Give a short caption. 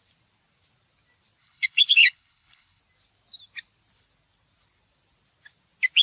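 Red-whiskered bulbuls calling at the nest.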